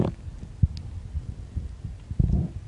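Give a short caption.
Handling noise.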